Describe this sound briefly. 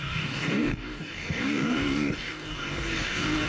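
Sport quad's engine revving up and down as it is ridden hard round a dirt motocross track, heard from the rider's helmet with wind on the microphone.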